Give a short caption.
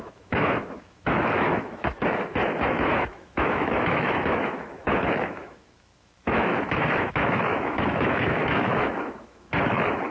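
Gunfight.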